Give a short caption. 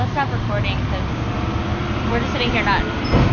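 A steady low engine-like rumble, as of a motor vehicle running, under faint quiet voices.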